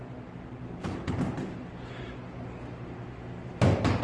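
Boxing gloves and focus mitts striking each other in sparring: a quick cluster of smacks about a second in and one louder smack near the end, with echo in a small room over a steady low hum.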